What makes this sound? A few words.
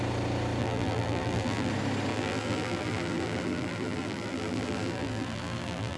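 boat engine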